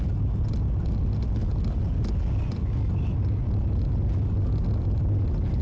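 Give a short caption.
Loud, steady low rumble inside a moving Kia Rio: road and wind noise.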